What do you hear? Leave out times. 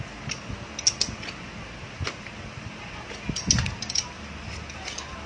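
Fingers scraping seeds and pulp from pumpkin pieces, seeds dropping into a plastic basket: irregular small clicks and taps with soft thuds.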